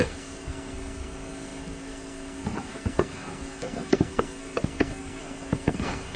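Computer keyboard clicking in scattered, irregular keystrokes over a steady low electrical hum.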